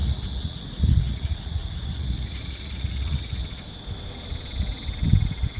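Night insects chirring in a steady high-pitched drone with a faint rapid trill, over a gusty low rumbling that grows louder near the end.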